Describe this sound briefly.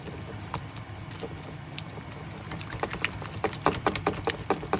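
Small wire whisk beating a thick cream cheese and mayonnaise sauce in a ceramic bowl.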